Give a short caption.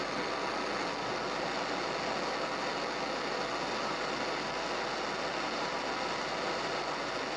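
Small propane torch burning with a steady hiss as it heats a brass fitting on a stainless steel tube for silver soldering.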